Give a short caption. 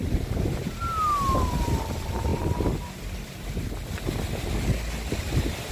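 Hurricane wind gusting against the phone's microphone as an uneven low rumble.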